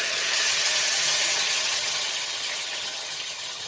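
Hot ghee with green chillies poured over a pot of haleem as a tarka, sizzling loudly and then slowly dying away.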